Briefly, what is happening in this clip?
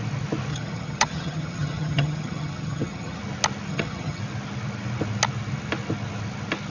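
Computer mouse clicking, a dozen or so short sharp clicks at irregular intervals, over a faint low steady hum.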